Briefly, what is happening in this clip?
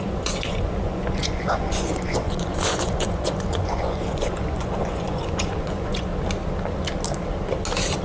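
Close-miked eating of spicy instant noodles with chopsticks: chewing, broken by irregular sharp clicks and taps.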